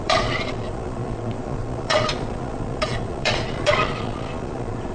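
Metal tongs clinking against a stainless steel sauté pan as vegetables are lifted out: about five short, light clinks that ring briefly, spread unevenly.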